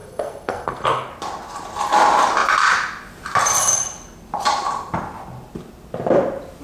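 Dry dog kibble being handled and put into a ceramic food bowl: a stretch of rustling and rattling of the kibble, then a bright ring from the bowl about three and a half seconds in. A few lighter clinks and a knock follow.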